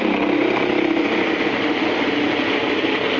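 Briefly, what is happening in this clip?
Helicopter flying overhead: a loud, steady noise of its engine and rotor.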